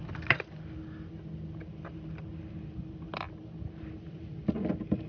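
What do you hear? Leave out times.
Handling noise of a phone camera being carried around a fishing boat.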